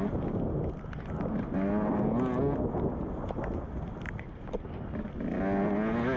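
Enduro motorcycle engine, heard from the rider's helmet, revving up hard twice as the bike accelerates, its pitch climbing about one and a half seconds in and again about five seconds in, over a steady rumble with scattered sharp knocks.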